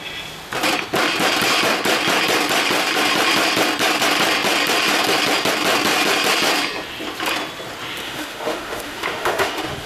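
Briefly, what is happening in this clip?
Stone pestle pounding in a heavy stone mortar.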